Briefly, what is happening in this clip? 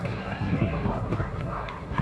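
Indistinct chatter of many spectators talking over one another, with no single voice standing out.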